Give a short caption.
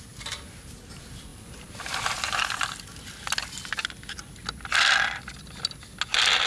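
Small plastic and metal toy fire truck parts being handled: ladders clicked into place and turned.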